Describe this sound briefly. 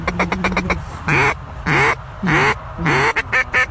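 Mallard duck calls blown by hunters to draw in ducks: strings of hen quacks and rapid feed-chatter.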